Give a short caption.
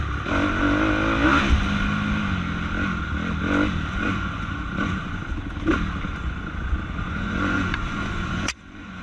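Honda CRF250R single-cylinder four-stroke dirt bike engine revving up and down while being ridden along a trail.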